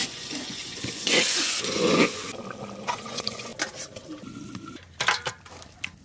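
Wet cooking sounds: marinated chicken and curry being handled, tipped and poured in clay and steel pots, with scattered clicks of utensils. A louder rushing noise comes about a second in and lasts about a second.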